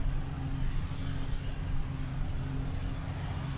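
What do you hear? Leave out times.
Claas Lexion 8900 combine harvester working in standing grain: its engine runs at a steady, heavy low drone under a continuous rushing noise from the machine.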